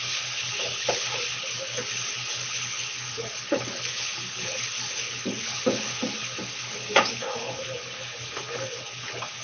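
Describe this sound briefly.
Pork cubes with onion and garlic frying in a nonstick pan: a steady sizzle, with a plastic spatula scraping and knocking against the pan as the meat is stirred and turned.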